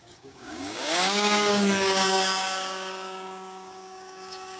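Three-phase electric motor and 18-inch propeller of a large radio-controlled model airplane powering back up: a buzzing drone rises in pitch for about half a second, then holds one steady pitch. It is loudest, with a strong rush of propeller wash, between about one and two seconds in, then fades.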